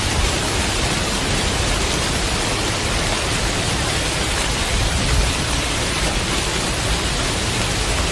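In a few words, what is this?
rain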